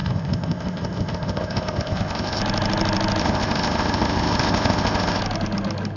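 Sewing machine running at speed: a rapid, even clatter over a steady motor hum, with a tone that rises about a second in and then holds. It stops suddenly near the end.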